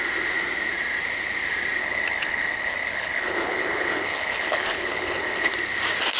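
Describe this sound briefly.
Night forest ambience: a steady high insect trill, typical of crickets.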